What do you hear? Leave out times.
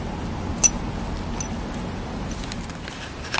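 Hands handling small watch parts.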